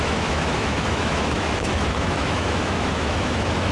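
Steady, even hiss of outdoor background noise, with one short click a little under two seconds in.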